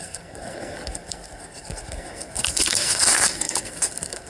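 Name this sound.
plastic bag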